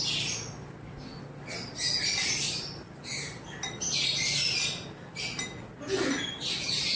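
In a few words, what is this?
food mixing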